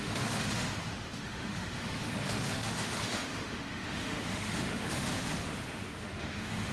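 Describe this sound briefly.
Freight cars of a Union Pacific intermodal stack train rolling past.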